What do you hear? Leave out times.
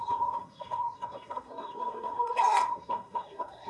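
Chickens clucking and calling throughout.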